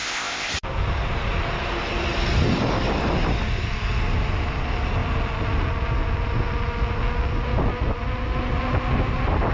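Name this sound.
wind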